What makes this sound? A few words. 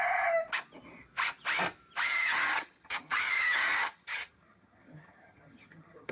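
cordless drill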